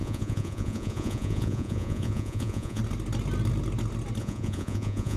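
Chrysler Valiant's engine held at high revs for a burnout, a loud steady run with the rear tyre spinning on the asphalt.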